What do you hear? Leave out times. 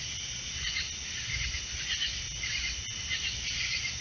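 Night insect chorus: crickets chirping, a steady high shrill with irregular pulsing chirps over it and a faint low rumble beneath.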